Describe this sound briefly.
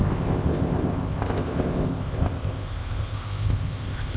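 Motorcycle riding along a rough gravel road, its engine running steadily under heavy wind buffeting on the microphone.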